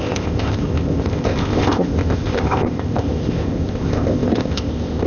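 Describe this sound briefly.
Steady low hum inside a car, with jackets rustling as people shift and reach across the seats.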